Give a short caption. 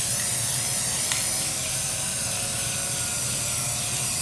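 Aerosol spray-paint can hissing in long, steady sprays.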